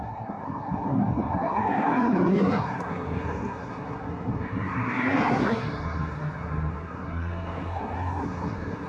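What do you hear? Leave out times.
Road traffic: cars passing by one after another on a street.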